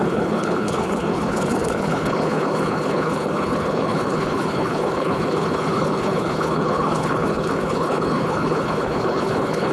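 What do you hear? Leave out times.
Radio-controlled Scania R620 truck's sound module playing a steady diesel engine running sound as the model drives.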